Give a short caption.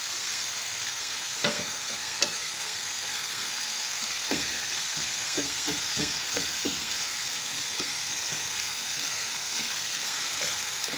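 Yardlong beans and dried fish sizzling as they are stir-fried in a nonstick frying pan.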